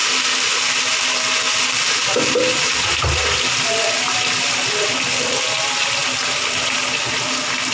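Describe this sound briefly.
Sliced onions frying in hot oil in a pot.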